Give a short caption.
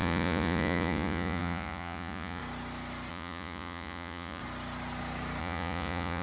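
Westinghouse WGen9500DF generator's single-cylinder engine, running on natural gas through a newly fitted regulator.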